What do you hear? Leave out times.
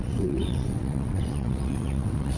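Birds chirping in short scattered calls, over a steady high-pitched insect drone and a low rumbling haze.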